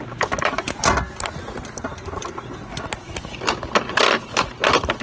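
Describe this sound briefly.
Handling noise on a phone's own microphone: irregular knocks, taps and scrapes as the fallen phone is gripped and set back up.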